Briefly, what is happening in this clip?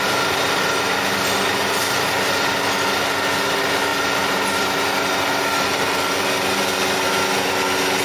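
Butler Elgamill CSN10 bed-type milling machine running a looped CNC program, its 15 hp spindle turning and its axes traversing. A steady machine hum made of several held tones, whose pitch pattern shifts a few times as the moves change.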